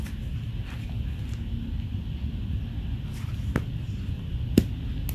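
Steel side cutters of Deli DL0005 combination pliers squeezing through sheathed NYM 2x1.5 electrical cable, with faint creaks and then two sharp snaps near the end as the jaws bite through the copper conductors.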